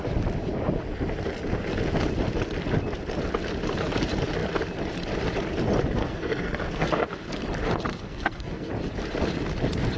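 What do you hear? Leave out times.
Mountain bike riding a dry dirt and rock trail, heard from a camera on the handlebars: wind buffeting the microphone, tyres rolling over dirt and rocks, and the bike rattling and knocking over bumps.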